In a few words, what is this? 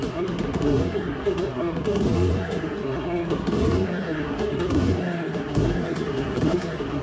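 motorcycle engine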